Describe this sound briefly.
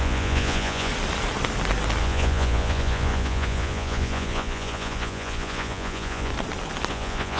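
Steady rain falling and pattering on surfaces, heard as an even hiss with countless small drop ticks.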